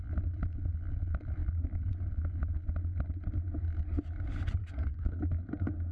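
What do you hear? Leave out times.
Mountain bike riding fast down a dirt forest trail, heard from a body-mounted camera: heavy wind rumble on the microphone under the hiss of tyres on dirt, with frequent sharp clicks and knocks as the chain and frame rattle over bumps.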